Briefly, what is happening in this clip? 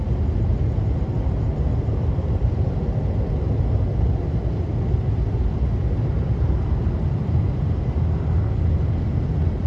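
A car engine running at idle: a steady low rumble.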